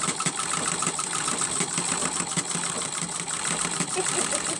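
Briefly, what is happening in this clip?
Sewing machine running steadily, its needle stitching through a quilt in a fast, even rhythm as the quilt is guided by gloved hands in free-motion quilting.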